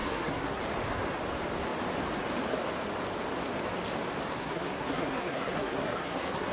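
Steady seaside ambience: an even hiss of wind and water with a few faint ticks.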